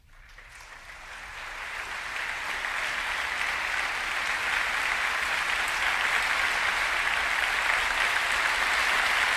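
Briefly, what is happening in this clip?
Concert audience applauding.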